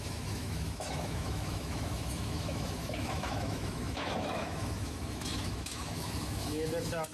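Meat karahi curries sizzling in karahi pans over gas burners, a steady frying noise. A metal utensil scrapes and clinks against a pan a few times, with stirring near the end.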